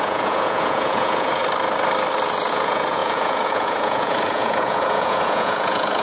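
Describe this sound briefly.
Coastguard search-and-rescue helicopter hovering low over the sea.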